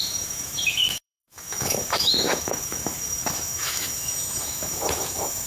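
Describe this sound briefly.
Steady high-pitched insect chorus of two even tones, with a few short chirps and scattered faint clicks and rustles.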